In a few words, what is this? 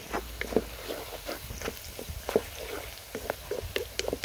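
spatula stirring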